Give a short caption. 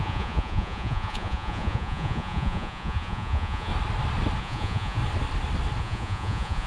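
Steady rush of wind on a bike-mounted camera's microphone while riding a road bike at about 40 km/h, with the hiss of tyres on asphalt underneath.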